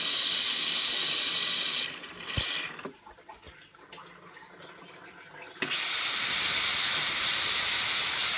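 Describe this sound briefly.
Bremer Viva fully automatic coffee machine: a button click.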